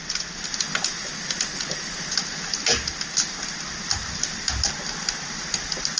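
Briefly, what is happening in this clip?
Freshly lit split kindling in a campfire crackling faintly as it catches: scattered sharp snaps and ticks at irregular intervals.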